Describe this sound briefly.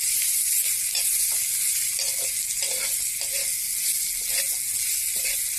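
Pork pieces and sliced onion sizzling in hot oil in a metal wok, with a metal ladle scraping and tapping the pan as it is stirred.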